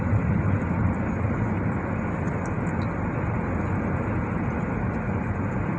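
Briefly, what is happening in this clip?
Steady road and engine noise heard inside the cabin of a car cruising along an expressway.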